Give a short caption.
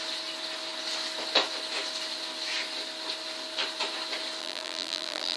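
Folded paper pieces of a 3D origami model rustling and clicking as they are pressed onto one another.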